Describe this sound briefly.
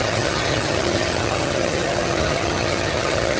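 Engine of a passenger boat running steadily under way, a deep hum with the wash of its wake on the water.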